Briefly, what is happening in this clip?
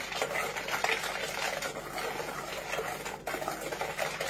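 A wire whisk beating a thin egg, sugar and milk batter in a metal mixing bowl, with rapid scratchy scraping and clinking against the bowl.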